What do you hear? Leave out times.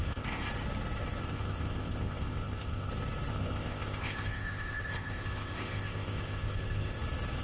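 Helicopter in flight heard from inside the cabin: steady rotor and turbine noise with a constant high whine, and a few brief clicks later on.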